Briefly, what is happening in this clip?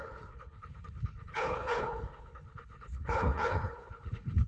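German shepherd panting with its tongue out.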